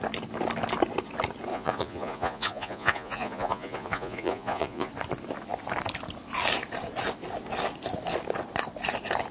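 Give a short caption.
Close-miked chewing of fried cheese balls.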